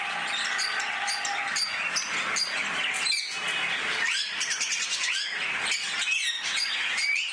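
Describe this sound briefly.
Many caged birds chirping together, a busy chorus of short, rapidly repeated high chirps.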